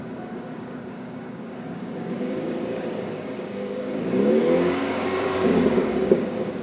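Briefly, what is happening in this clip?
Supercharged 2.0 L LSJ four-cylinder of a Chevrolet Cobalt SS idling steadily through a Pacesetter long-tube header and stock exhaust.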